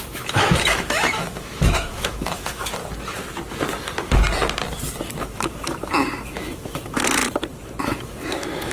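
Rustling, rubbing and scraping of clothing and leather pull-on boots as a person kneels and shifts about on a rug, with a few dull thumps.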